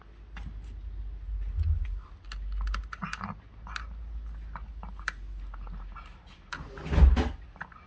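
Calico cat crunching dry kibble from a plastic bowl: a run of quick, irregular crisp clicks. A few dull bumps come in between, the loudest about six and a half seconds in.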